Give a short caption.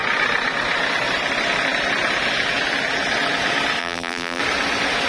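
Band sawmill running with its blade cutting lengthwise through a large teak log: a steady, even sawing noise.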